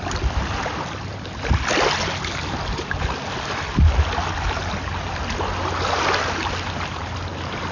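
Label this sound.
waves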